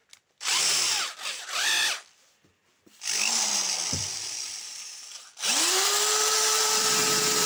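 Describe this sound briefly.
Cordless drill with a diamond-coated tube bit drilling glass. After a few clicks and brief spin-ups, the motor runs three long times.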